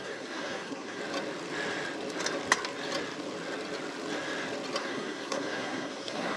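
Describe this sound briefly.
Road bicycle climbing slowly under hard pedalling: a steady whirr and rattle of the chain and drivetrain, with a few sharp clicks along the way.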